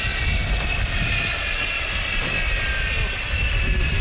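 Small model-aircraft engine running with a steady high whine that drifts slightly lower, over a low uneven rumble. The sound cuts off suddenly near the end.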